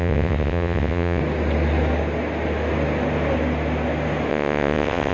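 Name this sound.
train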